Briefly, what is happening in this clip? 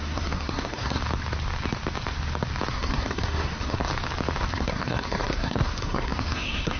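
Steady rain falling, with raindrops pattering on an umbrella held overhead: a continuous hiss dotted with many sharp individual drop hits.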